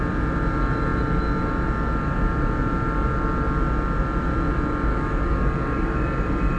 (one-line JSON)
{"title": "Hopfenstraße, München, Deutschland - office building air conditioning at night (outside)", "date": "2020-07-06 23:14:00", "latitude": "48.14", "longitude": "11.56", "altitude": "536", "timezone": "Europe/Berlin"}